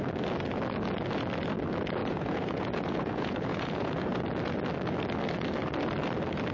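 Wind rushing steadily and loudly over a moving camera's microphone at about 40 km/h.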